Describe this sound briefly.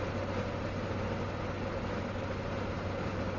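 Steady low hum of a parked car idling, heard from inside the cabin.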